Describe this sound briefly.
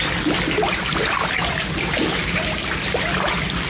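Water bubbling and trickling in an aerated biofloc fish tank: air bubbles break the surface among crowded fish, with many small irregular plinks and splashes. A steady low hum runs underneath.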